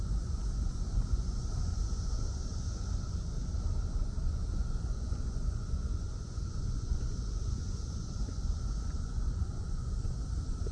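A dense chorus of Brood X periodical cicadas: a steady, unbroken high-pitched buzz with a lower droning band beneath it, over a low rumbling noise.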